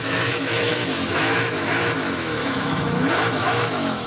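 Chasin Paper mega mud truck's small-block Chevy engine revving hard, the revs rising and falling again and again as the truck drives through the dirt pit. It cuts off just before the end.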